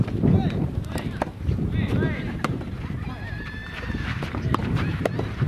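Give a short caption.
Soft tennis rally.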